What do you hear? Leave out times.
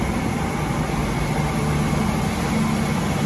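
Bombardier Innovia APM 100 rubber-tyred light-rail train pulling away from the platform.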